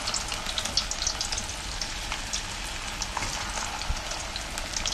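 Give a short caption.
Spice-coated potato peels deep-frying in hot oil.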